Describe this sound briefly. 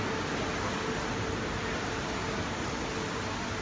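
Car wash machinery running, a steady loud rush of air with a constant mid-pitched hum underneath.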